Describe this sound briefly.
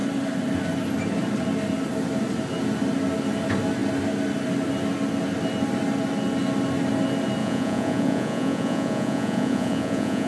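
Heavy diesel engine and hydraulics of a Volvo tracked feller buncher running steadily under load while its Satco 630 felling head grips and cuts a tree.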